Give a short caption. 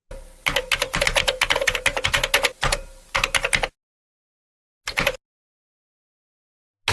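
Computer keyboard typing.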